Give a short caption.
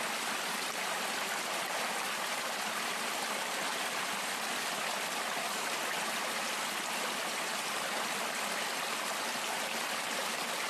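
Rocky river rapids: white water rushing over stones in a steady, unbroken rush.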